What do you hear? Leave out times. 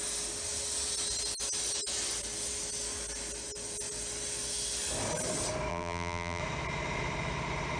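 Sandblast cabinet's blast gun hissing as compressed air and abrasive spray onto a rusty steel bolt.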